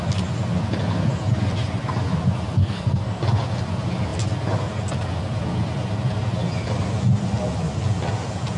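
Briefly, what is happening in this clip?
Outdoor background noise: a steady low rumble with faint, indistinct voices.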